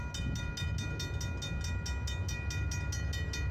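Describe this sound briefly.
Two RACO mechanical crossing bells ringing steadily throughout, while an approaching Amtrak diesel locomotive sounds its horn in the grade-crossing pattern: long, long, short.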